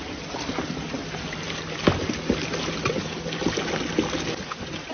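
Shallow water trickling in a drained-down pond, with scattered small splashes and one sharper splash about two seconds in.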